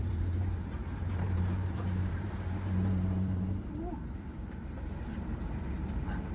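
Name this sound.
truck engine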